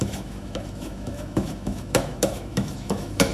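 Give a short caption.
Metal spatula scraping, tapping and clicking on the steel freezing plate of a rolled-ice-cream machine as frozen Oreo ice cream is spread and smoothed thin, with a steady low hum underneath.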